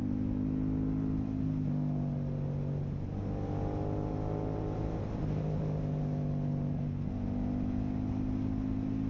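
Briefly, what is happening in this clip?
Yamaha YZF-R7's 689 cc parallel-twin engine through an Akrapovic full carbon racing exhaust, revving under acceleration. Its pitch climbs and drops back several times as the gears change.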